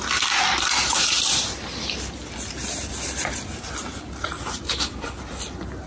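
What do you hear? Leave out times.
A few soft clicks and taps.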